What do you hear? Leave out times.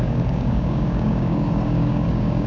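Bumper boat's small engine running steadily at a constant pitch.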